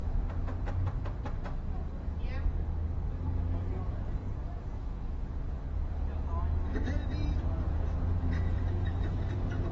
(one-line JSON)
{"title": "Blvd. Juan Alonso de Torres Pte., Valle del Campestre, León, Gto., Mexico - Autolavado acqua car wash 24/7.", "date": "2022-06-03 14:52:00", "description": "Acqua car wash 24/7.\nI made this recording on june 3rd, 2022, at 2:52 p.m.\nI used a Tascam DR-05X with its built-in microphones and a Tascam WS-11 windshield.\nOriginal Recording:\nType: Stereo\nEsta grabación la hice el 3 de junio de 2022 a las 14:52 horas.", "latitude": "21.16", "longitude": "-101.69", "altitude": "1823", "timezone": "America/Mexico_City"}